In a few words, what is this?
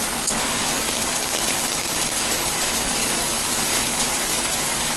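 clicks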